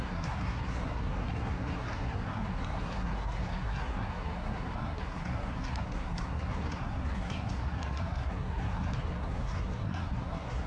Lithuania, Vilnius, rain on fence
Vilnius district municipality, Lithuania